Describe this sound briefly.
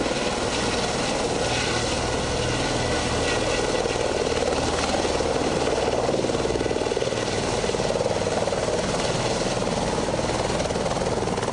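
Helicopter descending and coming in to land: rapid, steady rotor-blade thudding over a thin turbine whine, growing gradually louder as it nears the ground.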